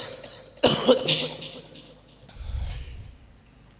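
A man coughing close to a microphone: a sharp cough at the start, another burst of coughs about a second in, then a low rumble near three seconds.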